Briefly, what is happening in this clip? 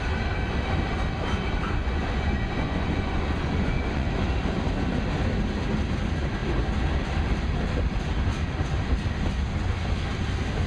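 A freight train of loaded gondola cars rolling past, with a steady rumble and clatter of steel wheels on the rails.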